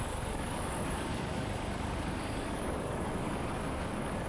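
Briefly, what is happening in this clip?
Loud, steady rotor and twin-turbine noise of an MH-65 Dolphin helicopter, heard from inside the cabin with the side door open, with a thin steady high whine above it.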